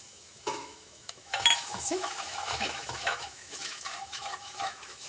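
Ground spices sizzling in hot oil in a nonstick kadhai. A spatula stirs and scrapes them around the pan, starting about one and a half seconds in.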